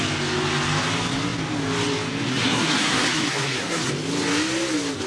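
Super street mud racing truck, a Ford pickup with a big engine, running at full throttle through the mud pit. The engine pitch rises, wavers and dips, then falls off near the end.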